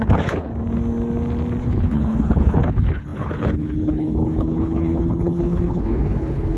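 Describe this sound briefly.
Lamborghini Aventador's V12 engine heard from inside the cabin at highway speed, over steady road and wind rumble. It rises in pitch several times as the car accelerates.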